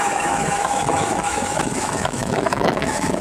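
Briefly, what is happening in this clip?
Inside the cab of a 1941 Chevrolet G7113 tractor unit under way, its 4.8-litre straight-six petrol engine running under load with road noise and cab rattles.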